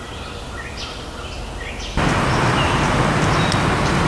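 Outdoor park ambience with small birds chirping in short bursts; about two seconds in, a louder, steady hiss of outdoor background noise cuts in abruptly.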